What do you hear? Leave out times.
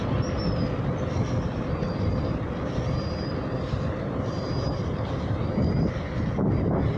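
Wind buffeting the microphone and tyre noise from a bicycle riding over concrete.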